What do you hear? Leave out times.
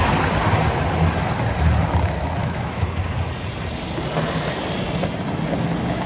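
OO gauge model trains running along the layout track.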